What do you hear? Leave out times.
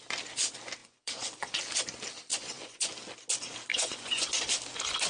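Close-miked chewing of a mouthful of gimbap: irregular wet clicks and smacks of the mouth.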